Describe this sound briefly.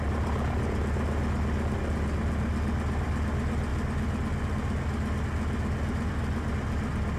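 Biplane piston engine and propeller running steadily at low power while taxiing, heard from the open cockpit.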